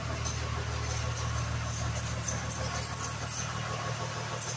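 Toyota Land Cruiser HJ61's 12H-T straight-six turbodiesel idling steadily.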